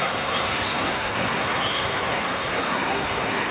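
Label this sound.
ambient noise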